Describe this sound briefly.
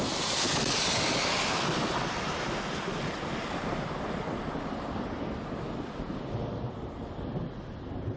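Thunder: a faint steady hiss.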